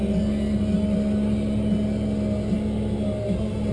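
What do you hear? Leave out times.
Tigercat 1075B forwarder's diesel engine and loader-crane hydraulics running steadily, heard from inside the cab while the crane works, a constant drone whose pitch shifts slightly.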